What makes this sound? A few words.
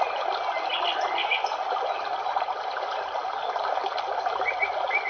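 bird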